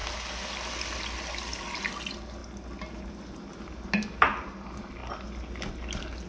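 Red wine poured into a hot enamelled cast iron pot of browned beef and vegetables, sizzling as it deglazes; the sizzle dies back about two and a half seconds in. Then a wooden spatula stirs and knocks against the pot a few times.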